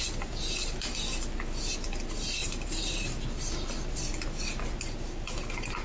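Wooden craft stick stirring acrylic pouring paint in a plastic cup: faint scraping with small clicks as the stick knocks against the cup wall, and a couple of sharper taps near the end.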